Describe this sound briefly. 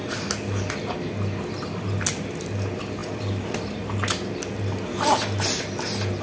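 A person eating rice and shell-on prawns by hand, miked close: soft chewing with sharp mouth clicks and small crunches now and then.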